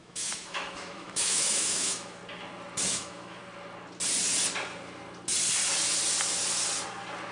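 Airless paint sprayer's gun spraying in short bursts of hiss as the trigger is pulled and let go: five bursts, the longest about a second and a half. A low steady hum runs underneath.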